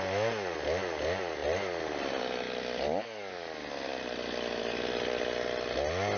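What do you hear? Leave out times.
Two-stroke petrol chainsaw cutting through a thin fallen branch, held at a steady high throttle through each cut.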